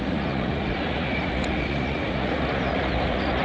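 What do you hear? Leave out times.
Jet airliner engines.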